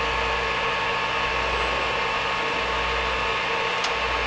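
Creality Ender 5 Pro 3D printer auto-homing: a steady whine from its motors and fans, with a light tick near the end.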